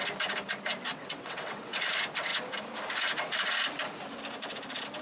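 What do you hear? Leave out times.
Hand die in a die holder being turned down a rusty, oiled steel fender stud, chasing the thread clean: faint, irregular clicking and scraping as the die cuts.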